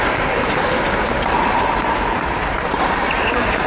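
Running footsteps of several players on an indoor hard tennis court: quick, irregular sharp taps over a steady background hum.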